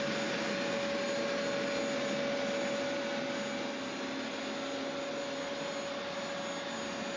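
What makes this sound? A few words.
carpet washer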